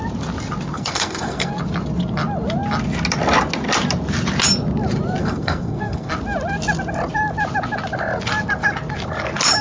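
Aviary pheasants and jungle fowl calling with short, repeated chirping notes that come in quick runs after the middle. Several sharp clicks and knocks sound over them, the loudest near the end.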